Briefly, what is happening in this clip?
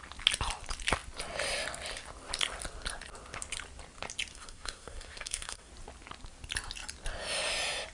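Close-miked ASMR eating: chewing and biting mouthfuls of chicken biryani and curry-coated chicken eaten by hand, with many short mouth clicks throughout.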